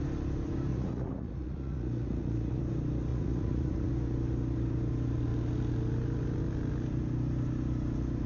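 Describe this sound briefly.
Quad bike (ATV) engine running steadily at a nearly constant speed.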